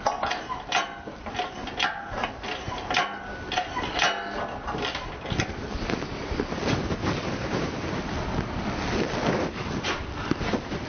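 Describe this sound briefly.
Steel clanking, knocking and scraping as a heavy steel compressor frame is shoved and shifted into position by hand, with short metal squeals: many sharp knocks throughout.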